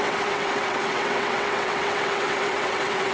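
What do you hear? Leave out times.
Steady loud machinery noise in a coal-fired power plant's boiler house at the pulverised-coal burners.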